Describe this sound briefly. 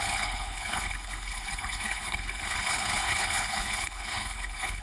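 BMW R1200GS Adventure's flat-twin boxer engine running steadily as the bike climbs slowly up a rough, grassy forest trail on knobby tyres.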